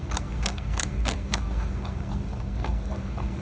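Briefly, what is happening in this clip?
Rabbit chewing raw carrot.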